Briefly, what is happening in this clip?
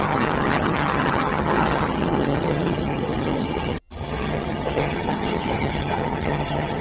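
Coromandel Express passenger train running at speed, heard from on board: a steady rumble and rattle of wheels on the rails.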